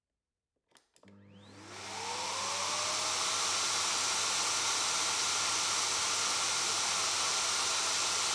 Sound effects > Objects / House appliances
250726 - Vacuum cleaner - Philips PowerPro 7000 series - Vacuum cleaner 1m away highest setting (focus on all elements)
7000, aspirateur, cleaner, FR-AV2, Hypercardioid, MKE-600, MKE600, Powerpro, Powerpro-7000-series, Sennheiser, Shotgun-mic, Shotgun-microphone, Single-mic-mono, Tascam, Vacum, vacuum, vacuum-cleaner